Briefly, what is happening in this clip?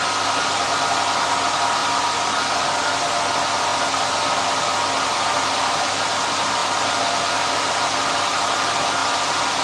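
The 1924 Alexanderson alternator and its drive running at operating speed for the SAQ transmission: a loud, steady mechanical whine and rush with several held tones that never change.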